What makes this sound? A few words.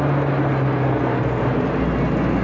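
turboprop aircraft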